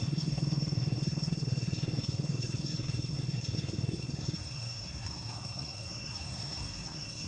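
A motor-vehicle engine running nearby: a low, steady, finely pulsing drone that drops away abruptly about halfway through. A steady high-pitched insect whine runs underneath throughout.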